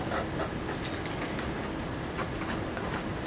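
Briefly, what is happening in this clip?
Palette knife scraping and spreading acrylic paint across a stretched canvas.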